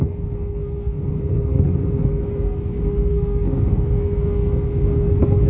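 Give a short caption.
Airbus A320 cabin noise from a seat over the wing.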